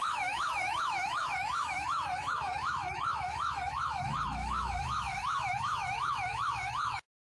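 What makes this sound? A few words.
siren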